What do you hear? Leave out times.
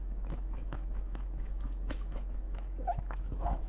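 Close-miked biting and crunching of hard frozen ice treats: many sharp, crisp cracks in quick succession, in heavier clusters now and then. A steady low hum runs underneath.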